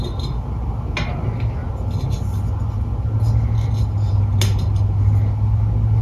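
Frosted glass ceiling-fan light globe being handled and turned at its metal center fitting while it is installed: light scraping and rubbing of glass and metal, with two sharp clicks, about a second in and near the three-quarter mark. A low steady hum sits underneath, stronger from about halfway.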